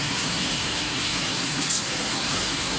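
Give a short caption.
Automated cable coiling and packing machinery running.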